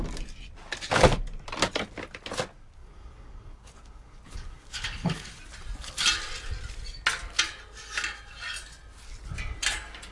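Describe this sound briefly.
Scrap being handled: a tangle of Christmas light strings and a metal bicycle wheel rattling and clinking, with irregular clatters and knocks.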